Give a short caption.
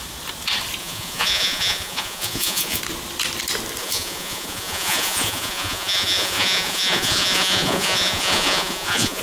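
Irregular clicks, taps and light clattering of a toy airliner's metal and plastic parts being handled and taken apart, in two busy stretches.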